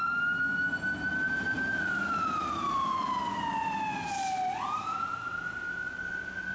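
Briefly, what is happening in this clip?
A fire engine's diesel engine runs as the truck pulls out.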